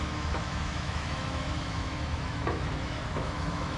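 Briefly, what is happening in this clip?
Diesel engines of tracked excavators running steadily as they dig topsoil.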